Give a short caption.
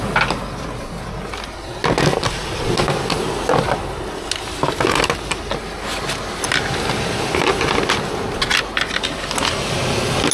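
Irregular clicks, knocks and clatter of objects being handled and set down, with louder knocks now and then.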